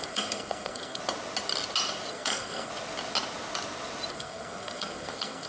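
A T-handle hex key turning a chainring bolt into a ROTOR crank, making a scatter of light, irregular metallic clicks and taps as the key and the chainring are handled.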